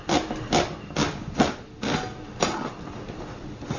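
Hand-held crank can opener cutting around the lid of a metal food can, giving a regular click-and-scrape with each turn of the key, about two a second. The clicks stop about three seconds in.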